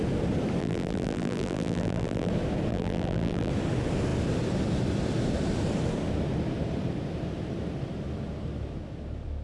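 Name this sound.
river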